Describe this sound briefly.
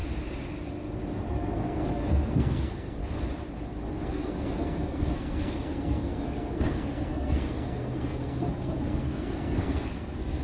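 Inside a moving Scania K230UB single-deck bus: its five-cylinder diesel and drivetrain running with a steady low rumble and a whine that rises and falls with speed. Interior panels click and rattle over the road.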